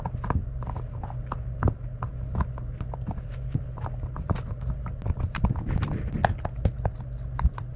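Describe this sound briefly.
A young cattle dog–husky mix gnawing a hard chew bone: irregular sharp clicks and cracks of teeth on the bone.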